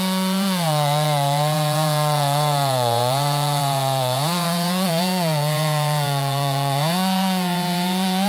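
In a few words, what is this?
chainsaw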